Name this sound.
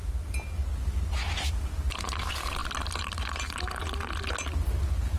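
samovar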